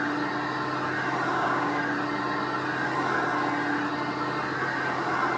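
Hoover Concept One U333 upright vacuum cleaner running on carpet, its transmission freshly rebuilt. The steady motor and brush noise swells and eases about once a second as it is pushed forward and pulled back.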